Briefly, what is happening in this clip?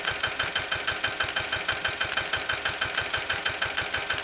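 Lister LT1 single-cylinder, air-cooled diesel engine running at a steady slow speed, an even, regular firing beat, while belt-driving a small pump.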